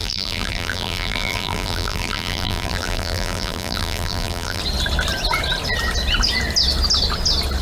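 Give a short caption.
Several woodland birds singing, with runs of rapid high notes coming several times, over a soft trickle of water.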